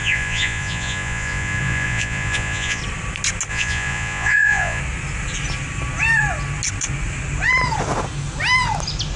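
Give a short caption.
Kittens meowing.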